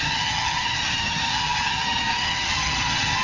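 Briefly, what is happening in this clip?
Cinelog 35 cinewhoop FPV drone's brushless motors and ducted propellers whining steadily, the pitch wavering as the throttle changes.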